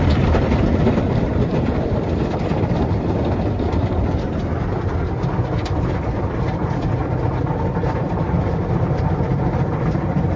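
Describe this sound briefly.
Tunnel car wash heard from inside the car: water spray and soft-cloth wash material hitting and rubbing over the windshield and body, a loud, steady wash with a low rumble under it.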